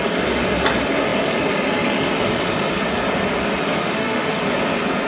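Hand-held gas torch burning with a steady hiss, set below full blast while it heats a cast-iron oil pump body. A light click about half a second in.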